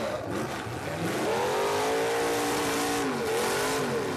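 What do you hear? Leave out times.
Several demolition derby cars' engines revving hard, pitch rising and falling over and over as they accelerate and back off in the dirt arena. The engine sound changes abruptly a couple of times.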